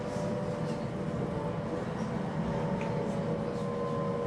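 Hokuetsu Express HK100 electric train running along the track, heard from inside the driver's cab: a steady low rumble with a thin, even whine over it.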